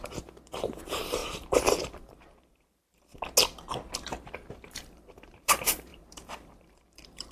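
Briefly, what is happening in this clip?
Close-miked chewing of braised chicken heads.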